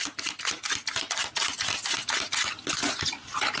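Tarot cards being shuffled by hand: a rapid, irregular run of light clicks and slaps of card against card.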